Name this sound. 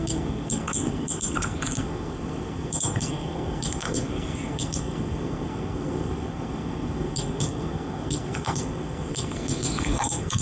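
computer keyboard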